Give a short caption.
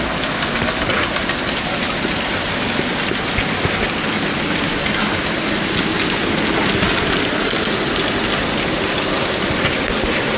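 Z scale model freight trains running: a steady rolling hiss from wheels and motors.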